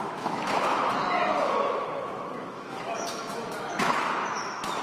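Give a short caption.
One-wall racquetball play.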